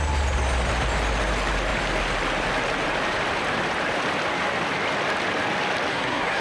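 Brook water spilling over a low weir and rushing over the rocks below, a steady, even splashing.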